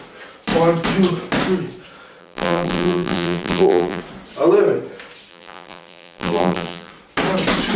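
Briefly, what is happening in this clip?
Gloved punches landing on a heavy punching bag in short combinations of one to four strikes, each a sharp thud, with a man's voice counting along between the groups.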